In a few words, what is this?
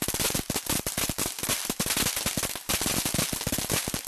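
fireworks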